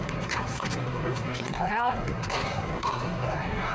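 Pickleball rally: paddles striking a hard plastic ball, several sharp pops about a second apart.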